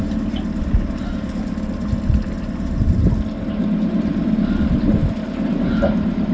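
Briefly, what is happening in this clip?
Outboard motor running steadily at trolling speed, an even hum, with low wind rumble on the microphone.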